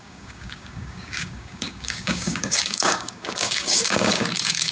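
Thin clear plastic bag rustling and crinkling under the hands, mixed with sharp clicks and taps of small plastic pieces. It grows busier after the first second or so, with the sharpest clicks about three and four seconds in.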